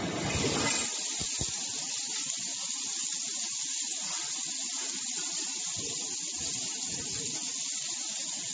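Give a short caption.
Automatic scaffolding-column welding machine at work.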